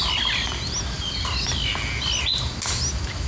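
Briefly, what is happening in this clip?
Yellow-vented bulbuls chirping: a busy run of short high chirps.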